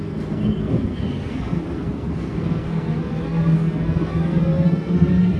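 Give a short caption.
Škoda 14Tr trolleybus running under electric traction, heard from the driver's end. The drive's whine rises in pitch as the trolleybus accelerates away from a turn.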